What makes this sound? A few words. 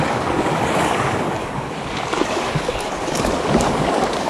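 waves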